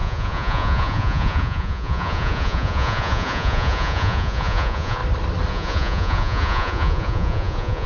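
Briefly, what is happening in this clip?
Wind buffeting the action camera's microphone and skis scraping and carving over packed snow during a downhill run.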